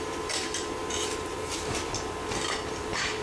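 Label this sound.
power tool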